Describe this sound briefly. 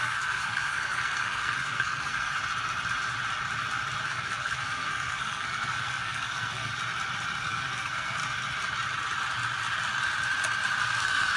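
Small 12-volt electric motor driving a homemade magnet-and-crankshaft machine, running with a steady high whine over a low hum.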